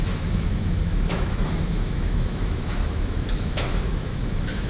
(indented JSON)
{
  "title": "大仁街, Tamsui District - Early morning",
  "date": "2016-03-13 04:45:00",
  "description": "Early morning, Raindrops sound",
  "latitude": "25.18",
  "longitude": "121.44",
  "altitude": "45",
  "timezone": "Asia/Taipei"
}